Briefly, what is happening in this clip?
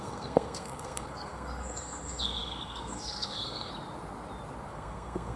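High-heeled pumps clicking on an asphalt path.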